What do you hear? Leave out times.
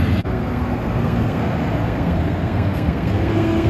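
Steady city street background noise of passing traffic.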